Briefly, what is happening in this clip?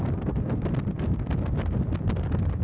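Wind buffeting a motorcycle-mounted microphone at road speed, a constant rough crackling rush, with the motorcycle's engine running steadily underneath as a low rumble.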